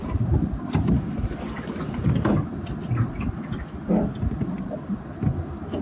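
Small waves slapping irregularly against a small boat's hull, with soft knocks and one sharp click about two seconds in.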